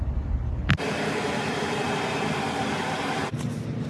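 A click about a second in, then a steady, even hiss with a faint hum under it, which cuts off suddenly about three and a half seconds in.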